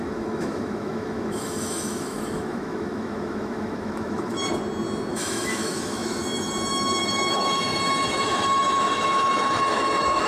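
Oslo T-bane MX3000 metro train at the platform: two short high tone signals, then the train starts off with a steady high-pitched whine and wheel squeal that grows louder over a low running hum.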